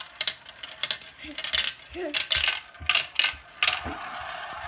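Marbles clattering down a plastic marble run: a quick series of sharp clicks and clacks as they drop through the tubes and strike the track pieces, then from about four seconds in a steady rolling whir as a marble circles the plastic funnel bowl.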